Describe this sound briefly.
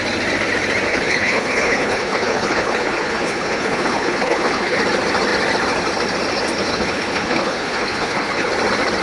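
Diesel engine of a Plasser India track maintenance machine running at a steady idle: a loud, even mechanical drone.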